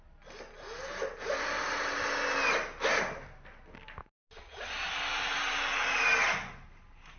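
Power drill running in two runs of a few seconds each, the first beginning with a short rising and falling whine.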